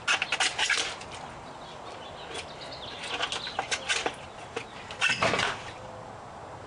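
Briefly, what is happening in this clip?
Irregular clusters of short knocks, scrapes and rustles as a toddler shuffles and bumps about inside a galvanized metal stock tank among plastic pots.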